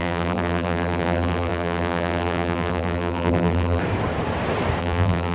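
Strong wind rushing through tree foliage with rain: a steady hiss. Low gusts buffet the microphone about three seconds in and twice more near the end.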